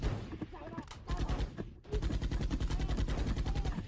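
Rapid automatic gunfire, about a dozen shots a second, in two bursts: one ending just after the start and another of nearly two seconds from about two seconds in.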